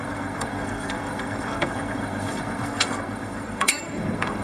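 Volvo PL3005D pipelayer's diesel engine idling steadily, with about four sharp metallic knocks of a sledgehammer on the steel upper adapter pin as it is driven out; the loudest knock comes a little before the end.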